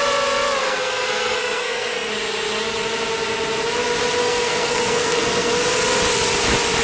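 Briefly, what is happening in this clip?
ZMR250 quadcopter's four brushless motors whining, recorded close up from its onboard camera. Several near-matching tones slide up and down together as the throttle changes.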